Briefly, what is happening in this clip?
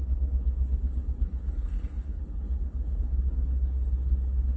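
Freight train of covered hopper cars rolling past with a steady low rumble. The last of the train's horn dies away in the first moment, and there are a couple of faint clicks.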